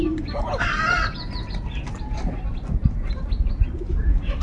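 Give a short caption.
A flock of house crows cawing.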